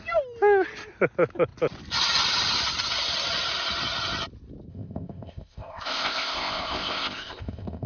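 DeWalt cordless drill spinning an ice auger into lake ice: a steady motor whine of about two seconds, a pause, then a second, shorter run. The auger is boring a test hole to check how thick the ice is.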